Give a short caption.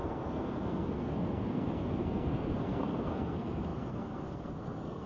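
Ocean surf washing and breaking along the shore, with wind buffeting the microphone.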